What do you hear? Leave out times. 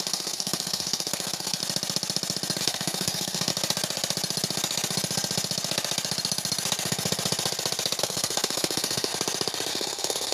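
Corded electric jackhammer breaking rock, a rapid, steady hammering.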